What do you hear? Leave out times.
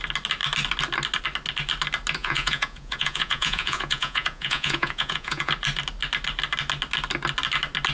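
Typing on a KBDfans Tofu 60% aluminium mechanical keyboard with lubed SP-Star Nana 65 g linear switches on an aluminium plate, under GMK keycaps.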